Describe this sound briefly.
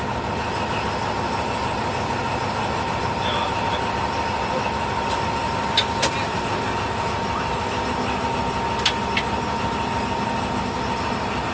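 V22 diesel shunting locomotive's engine running steadily as the locomotive rolls slowly along the works siding, heard from on board.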